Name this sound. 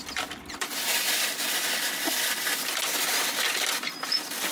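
plastic bag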